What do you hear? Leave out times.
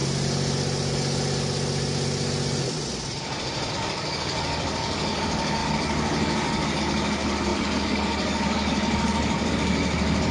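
A 2018 Cummins ISB 6.7-litre inline-six turbodiesel running on a test stand with a steady diesel clatter.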